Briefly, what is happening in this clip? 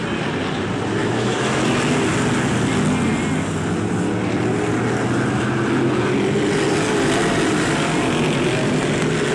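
Several BriSCA F1 stock cars' V8 engines racing together, their pitches rising and falling as they accelerate and lift round the oval.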